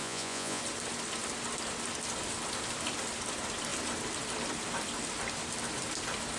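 Heavy rain pouring down steadily, with scattered sharp drop ticks.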